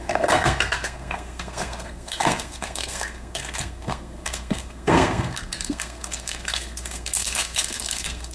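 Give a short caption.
Foil wrapper of a Panini Crown Royale trading-card pack crinkling as it is torn open, with irregular clicks and taps as the cards are handled.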